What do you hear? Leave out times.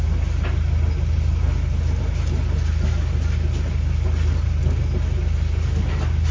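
Motorboat engine running at a steady speed under way: a low, steady drone.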